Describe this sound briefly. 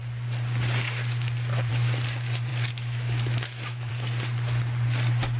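Plastic packaging and a nylon carry bag crinkling and rustling irregularly as a folding camping chair is unwrapped and handled, over a steady low hum.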